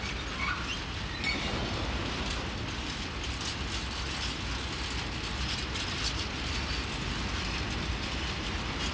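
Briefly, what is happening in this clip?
Freight train of covered wagons behind a class 1600 electric locomotive rolling slowly through the yard, wheels clicking over rail joints and points.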